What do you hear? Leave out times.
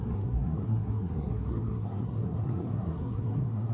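Steady road and engine noise inside a small Chevy Spark hatchback's cabin while driving on a highway.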